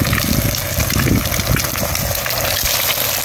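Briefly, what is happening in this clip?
Eggs and sausage slices sizzling in hot oil in a pan over a wood fire, with frequent sharp pops.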